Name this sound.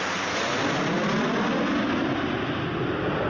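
jet aircraft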